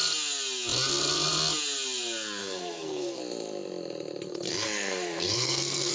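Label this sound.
chainsaw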